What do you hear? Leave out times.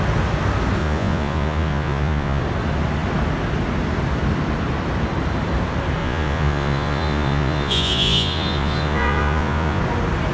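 Steady hum of motorbike and car traffic on a wide multi-lane city road.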